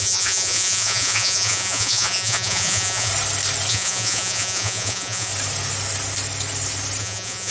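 Sliced onions dropped by the handful into hot oil in a steel kadai, sizzling steadily with small crackles; the sizzle starts a moment in. A single sharp knock comes near the end.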